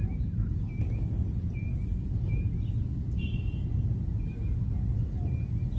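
A songbird repeating a short chirp with a small upward hook, one every second or less, with one different, fuller call about halfway through. Under it runs a steady low rumble of outdoor background noise.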